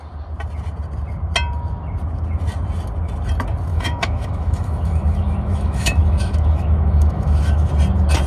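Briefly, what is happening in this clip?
A long flathead screwdriver clinking and tapping against a steel bracket and plastic connector.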